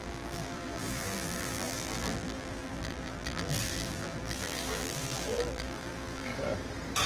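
Steady hum of a shop fan under light handling noise as a radiator hose clamp is worked with a hand tool, with two stretches of brushing noise and a pair of sharp clicks near the end.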